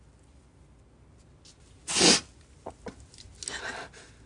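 A woman crying: one sharp, breathy sob about two seconds in, then a softer sobbing breath near the end.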